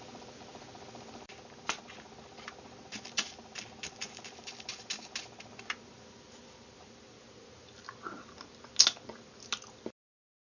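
Small crackling clicks of a chocolate-coated candy on a wooden skewer being pressed into tiny sugar sprinkles in a plastic tray. There is a run of clicks from about two to six seconds in and a few more near the end, the loudest near the end, over a faint room hum. The sound cuts out briefly just before the end.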